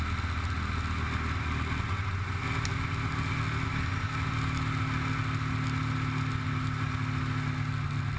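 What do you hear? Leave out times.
Motorcycle engine running steadily at road speed, heard from the bike itself.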